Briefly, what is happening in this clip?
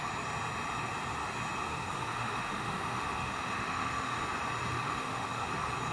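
Handheld electric heat gun blowing hot air: a steady rush of fan and air with a faint constant whine.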